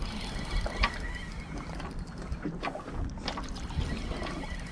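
Small water sounds lapping against the hull of a small boat, with a low wind rumble on the microphone and scattered light clicks and taps.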